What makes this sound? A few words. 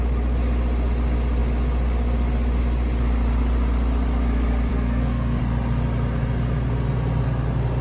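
excavator engine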